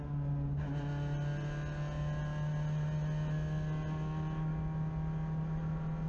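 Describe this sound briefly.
Race car engine heard from inside the cockpit, under load on track.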